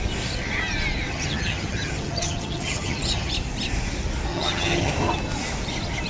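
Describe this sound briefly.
Many small birds chirping and calling together in quick, scattered short notes, over a steady low rumble.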